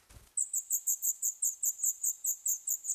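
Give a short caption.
Black redstart nestlings begging for food.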